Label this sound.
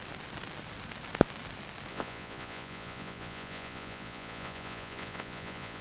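film soundtrack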